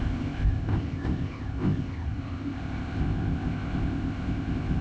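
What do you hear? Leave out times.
Yamaha R1 inline-four engine running at idle.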